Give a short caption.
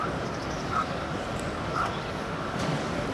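Steady hubbub of a busy exhibition hall: indistinct crowd noise with a few faint clicks.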